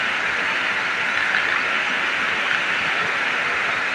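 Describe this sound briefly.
Steady background hiss in a large hall, with a few sharp clicks.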